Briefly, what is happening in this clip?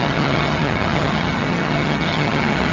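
Large diesel forklift's engine and other heavy plant machinery running steadily, a continuous mechanical drone.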